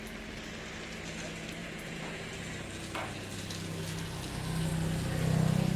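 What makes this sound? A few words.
clicks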